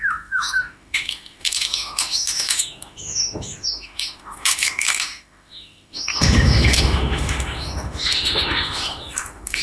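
Birds chirping, with sharp scratchy clicks as a fish is scraped against the upright blade of a boti to scale it. About six and a half seconds in comes a louder rushing noise lasting around three seconds.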